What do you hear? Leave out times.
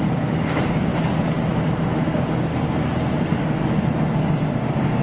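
KiHa 75 diesel railcar under way, heard from inside the car: a steady diesel engine drone with the running noise of the wheels on continuous welded rail.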